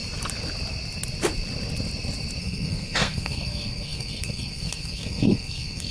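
Crickets chirping steadily over a low rumble, with a few sharp clicks and two low thumps, one near the start and one about five seconds in.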